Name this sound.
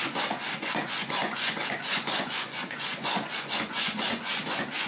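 air pump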